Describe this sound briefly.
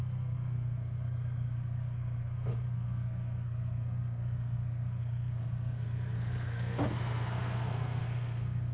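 Holden VZ Commodore's 3.6-litre V6 heard at the chrome tip of its custom 2.25-inch cat-back exhaust, which has a centre resonator.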